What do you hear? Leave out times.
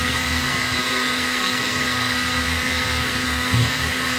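EleksMaker A3 laser engraver with a T2 laser module running a raster engrave: a steady hum and whine from the machine, with a rapidly changing low buzz from the stepper motors as the head shuttles back and forth. A few brief low knocks stand out.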